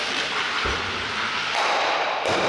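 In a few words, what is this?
ice stock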